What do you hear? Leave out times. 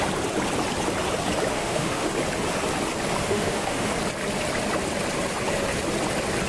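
Rushing water of a stream, a steady, even hiss.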